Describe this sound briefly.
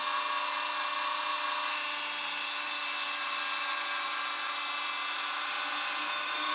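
WoodKing FB 20 horizontal band sawmill cutting lengthwise through a large log, running steadily with a constant whine over a hiss of sawdust.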